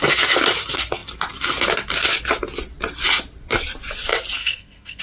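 Folded paper slips being unfolded and handled, crinkling and rustling in short, irregular crackles that die away in the last second or so.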